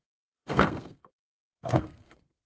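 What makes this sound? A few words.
wood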